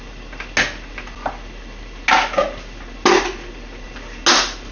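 Sharp clicks and knocks of kitchenware as side dishes are served out with chopsticks from a plastic food container into a ceramic dish and the container is put away: about half a dozen separate knocks, the loudest near the end.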